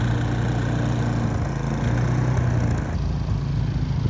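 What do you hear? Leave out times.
Gas-powered two-stage snow blower engine running steadily under load while its auger churns through deep snow.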